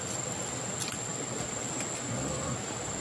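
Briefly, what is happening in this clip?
Insects chirring outdoors, one steady high-pitched tone over an even background hiss, with a few faint clicks.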